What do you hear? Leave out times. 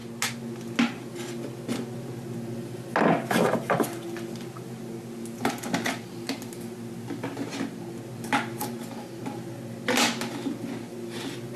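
Thin plastic soda bottle being cut around with a craft knife and handled: scattered crackles, clicks and knocks from the plastic, with a few louder cracks.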